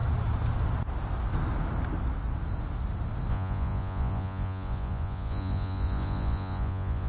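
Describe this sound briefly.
Night insects, such as crickets, trilling steadily on one high-pitched note over a low rumbling background.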